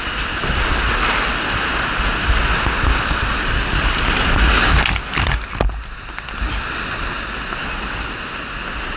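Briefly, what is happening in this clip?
Whitewater rapids rushing around a kayak, a steady roar of churning water.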